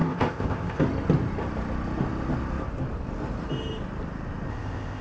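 Hero Splendor motorcycle's single-cylinder engine running steadily at cruising speed, with wind and road noise. A few sharp knocks in the first second, and a brief high beep a little before four seconds in.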